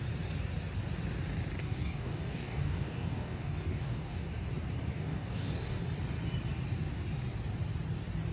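Steady low rumble of street traffic, even throughout with no single vehicle standing out.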